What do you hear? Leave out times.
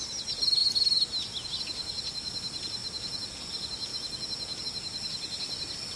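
Crickets trilling steadily in a high, unbroken chorus, with birds singing over it in short bursts of chirps.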